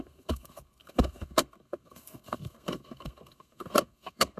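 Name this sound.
wiring connector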